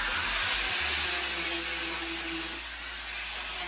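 Angle grinder grinding the metal burner of a gas stove, a steady hiss of disc on metal as the burner is polished.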